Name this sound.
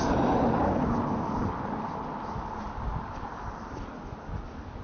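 car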